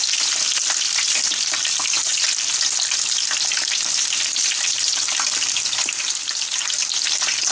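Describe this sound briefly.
Battered cauliflower florets deep-frying in hot oil.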